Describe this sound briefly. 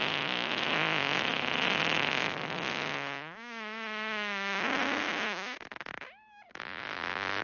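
A long human fart.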